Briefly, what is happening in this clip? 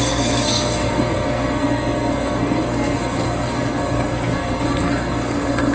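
Commercial espresso machine brewing a shot, its pump running with a steady hum.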